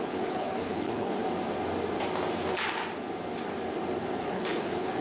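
Continuous microwave processing system running: a steady mechanical hum, with a few light knocks, the sharpest about two and a half seconds in.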